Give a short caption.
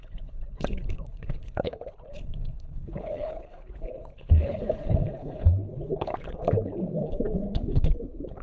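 Water churning and splashing, heard through an underwater camera: swimming strokes at the surface stir up bubbles over a steady low rumble, with scattered sharp clicks.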